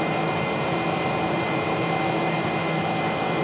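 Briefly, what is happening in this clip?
Cabin sound of a Boeing 747-400 climbing out, heard from a seat behind the wing.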